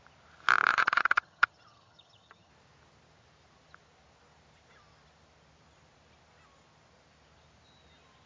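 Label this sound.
bird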